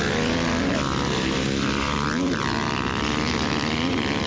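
Dirt bike engine running under way, its pitch rising and falling as the throttle is worked.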